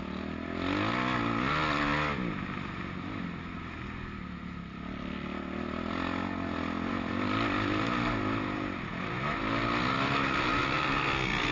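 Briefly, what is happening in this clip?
Motocross bike engine heard from onboard, revving hard and easing off over and over as the rider works the throttle around the track, its pitch climbing and dropping.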